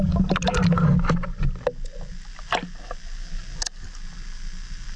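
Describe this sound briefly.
Shallow seawater sloshing and splashing close to the microphone as someone wades.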